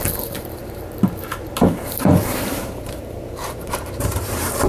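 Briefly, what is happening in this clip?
Comic books in plastic bags being handled: the sleeves crinkle and rustle.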